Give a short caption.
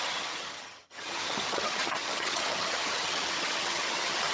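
Steady outdoor background hiss.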